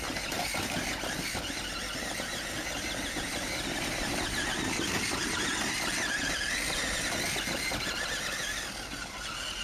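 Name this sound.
RC car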